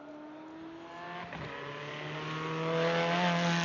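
Zenvo TSR-S's twin-supercharged V8 accelerating hard as the car drives up and past, with one gear change about one and a half seconds in. The engine note climbs in pitch and grows steadily louder.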